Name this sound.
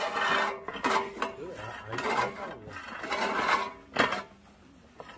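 reel mower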